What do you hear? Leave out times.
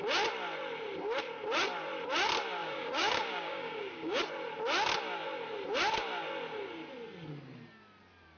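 Ferrari 812's 6.5-litre naturally aspirated V12 through a Novitec exhaust, revved hard again and again while standing still.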